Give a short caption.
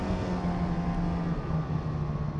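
Snowmobile engine running at a steady pitch.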